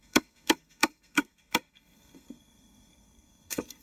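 Quick, regular hammer taps on wood, about three a second, driving a dovetail tenon into its sliding dovetail slot. The taps stop a little under two seconds in, and a brief clatter of lighter knocks comes near the end.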